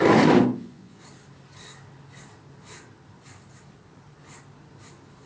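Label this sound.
dog brushing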